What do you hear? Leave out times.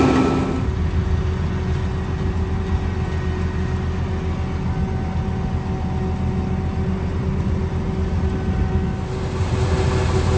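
John Deere 9510 combine running steadily under load as it harvests oats: a loud diesel engine and threshing drone with a held whine.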